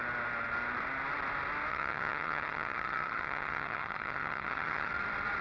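Go-kart engine running at speed on track, heard on board the kart over steady wind and road noise. Its pitch sags a little partway through, as the kart comes out of a corner, then climbs again along the straight.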